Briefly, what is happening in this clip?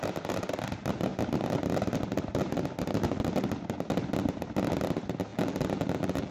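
A consumer fireworks cake firing at ground level.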